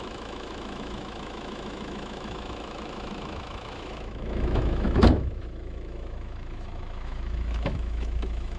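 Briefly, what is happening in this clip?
Škoda Octavia's 1.9 TDI four-cylinder pumpe-düse diesel idling.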